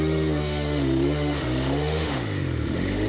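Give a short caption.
Kawasaki KLX trail bike's single-cylinder four-stroke engine running under load on a dirt trail, heard close from the bike, its revs rising and falling with the throttle.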